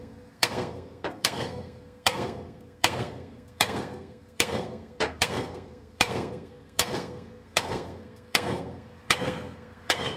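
Hammer blows on a rusted ball mount stuck in a pickup's hitch receiver: steady strikes a little under a second apart, a few in quick pairs, each with a short metallic ring.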